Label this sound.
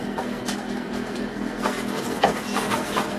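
chick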